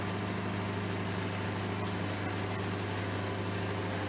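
A steady low machine hum that does not change in pitch or loudness.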